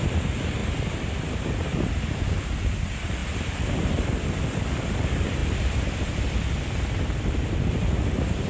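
Lake Michigan waves breaking and washing up onto a sandy beach, under a steady low rumble of wind on the microphone.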